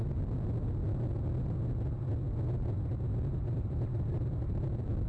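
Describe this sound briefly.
A steady low rumble with no distinct events in it.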